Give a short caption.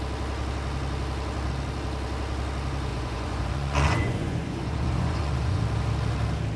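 Mountain bike rolling down a rough grassy track: a steady low rumble and rattle as the bike is shaken over the ground.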